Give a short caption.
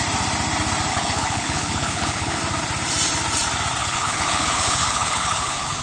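Engine of a two-wheel hand tractor converted into a brush mower, running steadily as it cuts through undergrowth.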